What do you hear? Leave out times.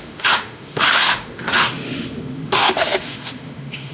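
Hand masonry with a trowel, mortar and stone.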